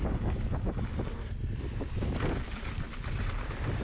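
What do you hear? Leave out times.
Wind buffeting the rider-mounted camera's microphone, over the rolling noise of mountain bike tyres on a dirt downhill trail at speed.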